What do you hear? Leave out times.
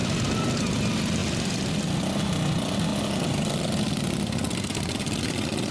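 Several racing ride-on lawn mowers' small petrol engines running together.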